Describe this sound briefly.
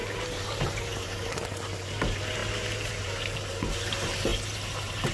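Beef and sliced bell peppers sizzling in a hot non-stick pan while being stirred with a wooden spatula, with scattered light knocks of the spatula on the pan.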